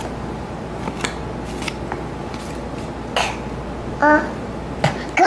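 Paper word cards rustling and tapping against a clear plastic box as a toddler handles them. A young child makes two short vocal sounds, one about four seconds in and a louder one about a second later.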